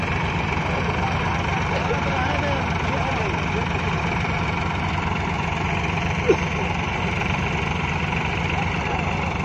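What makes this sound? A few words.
tractor engine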